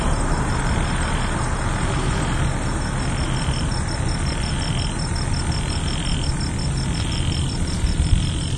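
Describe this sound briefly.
Crickets chirping at night in a steady, fast pulsing trill.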